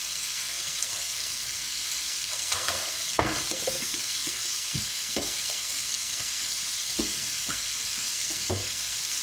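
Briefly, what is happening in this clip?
Salted hairtail frying in oil in a pan: a steady sizzling hiss, with occasional short sharp knocks against the cookware.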